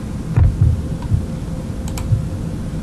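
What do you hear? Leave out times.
Computer mouse clicks.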